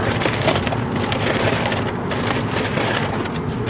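Aluminium foil crinkling and crackling as a foil-wrapped brisket is pulled open by hand.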